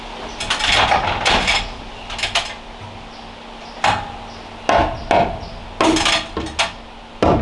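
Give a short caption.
Hammer striking timber overhead.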